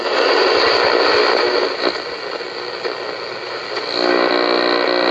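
1984 Sanyo clock radio's speaker hissing with static as the dial is tuned across the upper FM band. About four seconds in, a steady droning buzz comes in, with a faint tick about three times a second.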